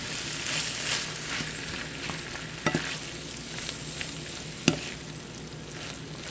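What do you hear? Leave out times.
Pork belly kimchi fried rice sizzling in a frying pan while it is stirred and turned with wooden spoons, with a few light knocks of the spoons.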